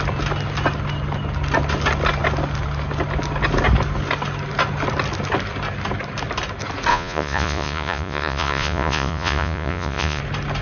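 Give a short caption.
Small wheels rolling over a rutted dirt road: irregular clicks, ticks and rattles from grit and the wheeled frame, over a steady low hum.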